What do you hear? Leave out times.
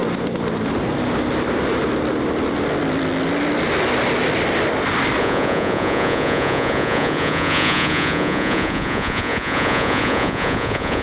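Yamaha YZ450F's four-stroke single-cylinder engine running hard, heard loud from the rider's helmet. Its revs climb and fall again and again through the whole stretch.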